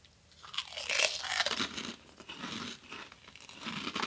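Crunching and chewing of fried pork rinds being bitten and eaten. The crunching starts about a second in, is loudest over the next two seconds, then fades to softer chewing.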